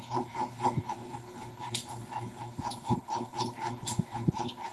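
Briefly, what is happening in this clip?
Eating at a table: scattered sharp clicks and crunches.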